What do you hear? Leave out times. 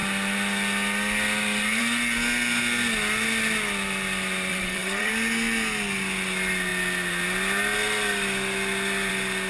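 Snowmobile engine running under way.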